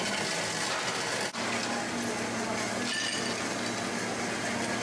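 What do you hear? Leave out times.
Ice cubes being scooped from an ice bin and clattering into a glass, over a steady low machine hum.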